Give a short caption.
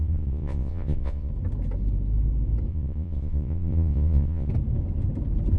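Car engine idling quietly while the car is at rest, heard from inside the cabin.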